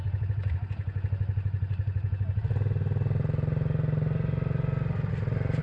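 Small motorbike engine running with an even, rapid putter. About two and a half seconds in it speeds up and gets louder as the bike moves off.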